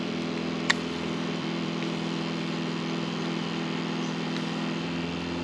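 Camplux portable propane tankless water heater running with its 12-volt electric water pump: a steady motor hum over the hiss of flowing water as the lit burner brings the water up to hot. A single sharp click about a second in.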